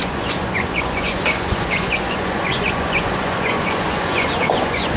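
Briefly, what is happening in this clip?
Backyard chickens clucking.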